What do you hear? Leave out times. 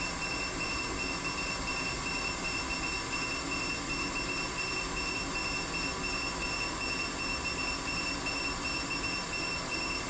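Drill press running steadily while a half-inch Forstner bit bores a hole into zebrawood.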